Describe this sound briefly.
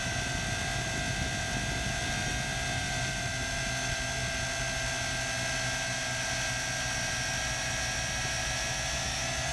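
Multirotor drone's electric motors and propellers whining steadily at close range, several held tones shifting in pitch a few times as the throttle changes, over a low rush of wind.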